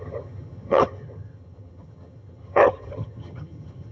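A young dog barking three single sharp barks, the last almost two seconds after the second, at a live crab it has found on the ground.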